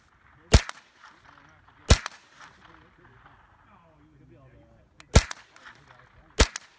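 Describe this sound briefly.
Gunshots at a shooting range.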